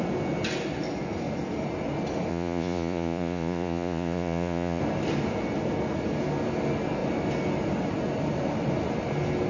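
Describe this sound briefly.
Forge running with a steady, loud roar and a faint high whine.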